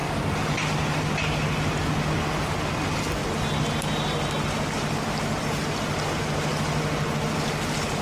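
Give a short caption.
Steady low drone of a harbour ferry's engine under way, with water washing along the hull.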